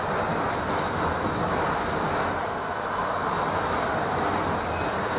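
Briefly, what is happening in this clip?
Tram running along its track, a steady rumble of wheels on rails.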